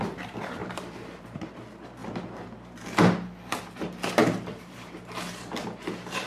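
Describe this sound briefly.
Cardboard toy box being opened and handled: irregular knocks and thuds as the flaps are worked and the box is tipped against the tabletop.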